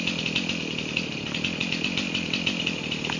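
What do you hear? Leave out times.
Cicada chorus making a steady, high, finely pulsing buzz.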